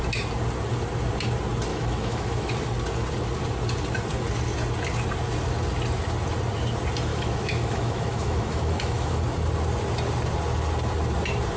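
Limes being pressed in a hand-held metal lime squeezer: light, irregular clicks of the metal hinge and cups, with juice squeezed out, about a dozen times. A steady low hum runs underneath.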